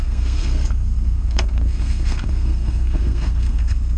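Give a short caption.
A car engine idling steadily.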